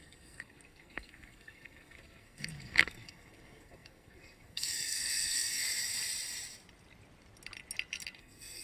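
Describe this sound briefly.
Underwater recording of a scuba diver's regulator exhaust.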